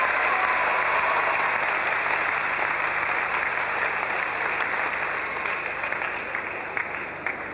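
Audience applauding, slowly dying away, with a few last scattered claps near the end.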